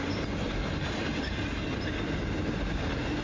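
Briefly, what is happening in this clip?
Freight train of loaded flatcars rolling steadily past, its steel wheels rumbling and clacking over the rails.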